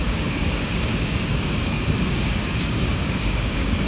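Steady low rumbling background noise outdoors, with no distinct event standing out.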